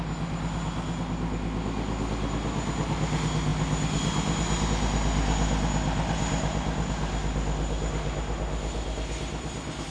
Diesel train 01
A diesel locomotive pulls a short freight train
rail-way, train, railroad, locomotive, rail, rail-road, freight-train